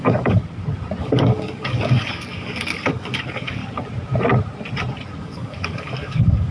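Light knocks on a small wooden boat and rustling of leafy branches being handled from the boat, with a sharper knock about a second in and another about four seconds in.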